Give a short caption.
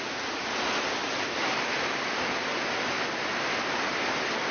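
Heavy storm rain pouring steadily on a forest hut.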